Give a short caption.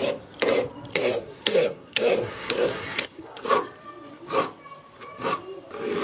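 Hand file rasping across the steel parts of a vintage Domino adjustable spanner.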